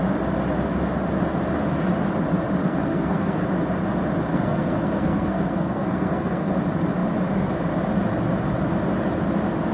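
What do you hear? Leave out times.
Steady hum and rumble of a Mark 3 passenger train with a driving van trailer standing at the station platform.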